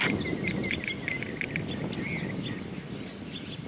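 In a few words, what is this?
camera shutter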